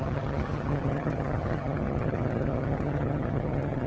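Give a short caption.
Steady road and tyre noise of a moving car, heard from inside the car, with a few light knocks.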